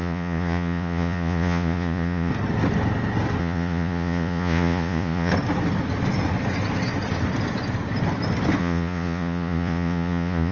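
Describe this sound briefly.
Auto-rickshaw driving along a road, its steady drone and road noise heard from inside the cab.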